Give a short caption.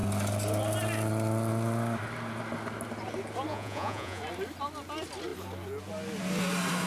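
Rally cars on a gravel stage, Volvo saloons among them, passing one after another with engines revving hard. The pitch climbs and drops through gear changes and lifts, over loose gravel noise under the tyres. About four loud passes come and go.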